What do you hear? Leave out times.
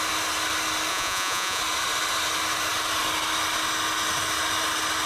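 Ryobi heat gun running, a steady blowing hiss over a steady motor hum, shrinking heat-shrink tubing over soldered wire joints.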